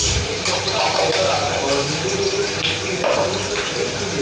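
Sugar syrup simmering in a metal pot, faint bubbling with a few small clicks and ticks, the sharpest about three seconds in.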